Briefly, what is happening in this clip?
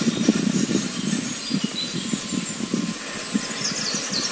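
Rural outdoor ambience: a steady high hiss under low, irregular rustling and rumbling.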